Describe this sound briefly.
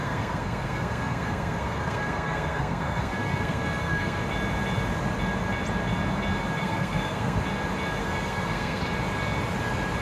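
Diesel switcher locomotive running with a steady low engine rumble as it moves slowly along the yard track, and a thin steady high whine above it.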